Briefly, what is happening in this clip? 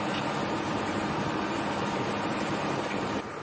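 Steady engine drone with a low hum running under a wide rushing noise.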